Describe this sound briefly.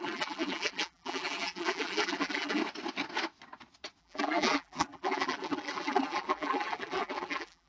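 Hand-finishing a forged steel-rod slingshot frame clamped at the bench: rapid back-and-forth abrasive rubbing strokes on the steel, in runs broken by short pauses.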